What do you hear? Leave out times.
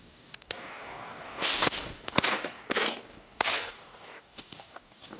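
Old Feistel jumping jack firecracker (Knallfrosch) going off.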